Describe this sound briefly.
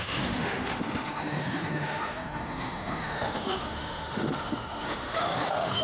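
Peterbilt 348 CNG garbage truck with a McNeilus rear-loader body idling at the curb with a low steady hum, while trash is loaded into its rear hopper.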